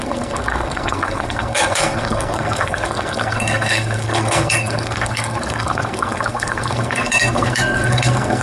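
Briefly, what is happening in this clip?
A metal slotted spoon clinking and scraping against an aluminium stew pot and its lid, a dozen or so sharp clinks that ring briefly. Under them, a thick curry stew bubbles as it simmers and is stirred.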